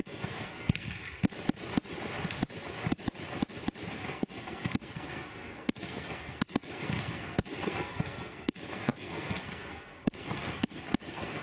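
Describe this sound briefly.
Fireworks firing from the ground and bursting overhead in quick succession: many sharp bangs throughout.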